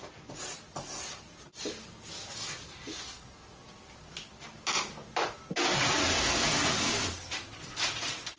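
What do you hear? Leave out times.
Paper and sticky tape being handled at a table: rustling, tape pulled off a roll and knocks, in irregular bursts.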